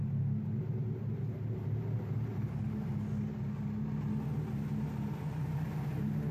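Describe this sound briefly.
Nissan S13's turbocharged SR20DET four-cylinder running at a steady idle through a twin-tip exhaust, an even rumble.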